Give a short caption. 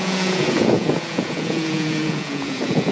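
Small piston engine of a homemade single-seat helicopter running hard with the main rotor turning.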